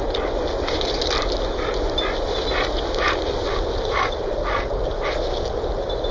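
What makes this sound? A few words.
dog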